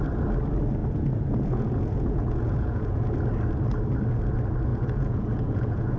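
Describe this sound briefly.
Wind rushing over the microphone of a GoPro on a road bike descending at speed, a loud steady rumble mixed with tyre noise on asphalt.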